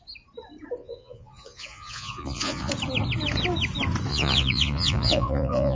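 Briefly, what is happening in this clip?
Young chickens clucking, with quick trains of short, high chirps, as they peck at hand-fed grass.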